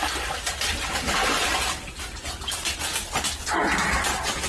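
A fish keep net being hauled up out of a pond, with water splashing and pouring off the mesh in irregular gushes.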